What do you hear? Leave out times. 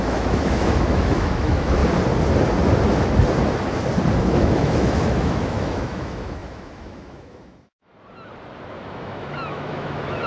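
Sea water washing and lapping, with wind buffeting the microphone.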